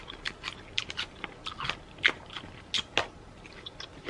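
Close-up chewing of crunchy raw vegetables from a salad: a quick, irregular run of crisp crunches, with louder crunches a little past two seconds and about three seconds in.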